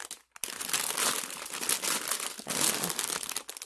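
Clear plastic packaging of a diamond painting kit crinkling as it is handled, in a dense run of crackles that starts about half a second in.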